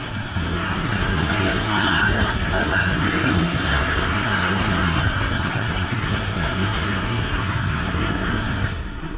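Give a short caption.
Wind rushing over the microphone of a camera carried by a snowboarder at speed, with the board's base and edges scraping steadily over the snow.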